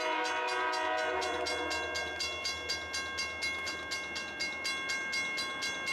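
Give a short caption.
A freight locomotive's multi-tone air horn sounds a long, long, short, long pattern, the standard grade-crossing signal, as the train approaches.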